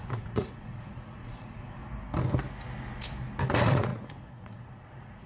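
Double-sided adhesive tape and card being handled: a few short clicks and rustles, the loudest a brief noisy rasp a little under four seconds in, as tape is pulled and pressed onto the paper.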